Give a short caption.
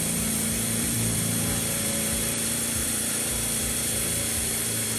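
Drill with a step drill bit boring through a metal wall stud to make the hole for a stud anchor. It starts with a few short bursts on the trigger.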